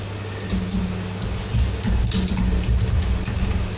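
Typing on a computer keyboard: a run of irregular keystrokes starting about half a second in, over a low steady hum.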